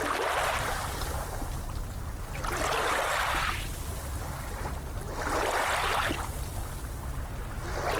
thiessow: strand - the city, the country & me: beach
sloshing waves over pebbles
the city, the country & me: march 6, 2013